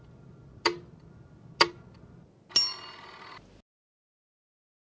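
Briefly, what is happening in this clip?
Countdown-leader ticks.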